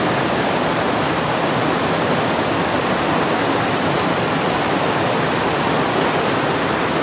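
Steady rush of water from a small waterfall and the stream below it, an even, unbroken noise.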